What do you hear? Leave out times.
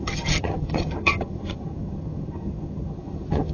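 Stainless steel plates being handled and moved, making a quick scatter of light clinks and scrapes.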